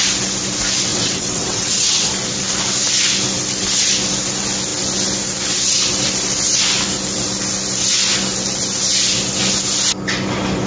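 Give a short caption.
Garden-hose spray nozzle jetting water onto a concrete floor: a steady, loud hiss of spray.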